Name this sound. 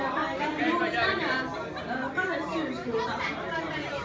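crowd chatter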